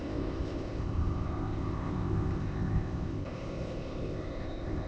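KTM Duke 200's single-cylinder engine running steadily while the motorcycle cruises at around 65 to 77 km/h, with a constant rush of road and wind noise. The engine note dips slightly about a second in and again a little past three seconds.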